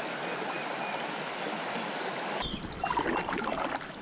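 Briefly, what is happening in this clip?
Creek water running steadily over a shallow riffle.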